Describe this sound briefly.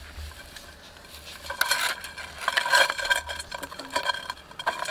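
A steel knife and a wooden stick scraping, clinking and knocking against a round iron pan holding live mud crabs, the metal ringing under the contact.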